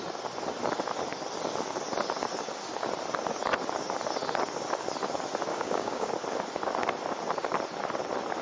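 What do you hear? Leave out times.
Wind buffeting the camera microphone on a road bicycle riding at speed: a steady, gusty rush of noise.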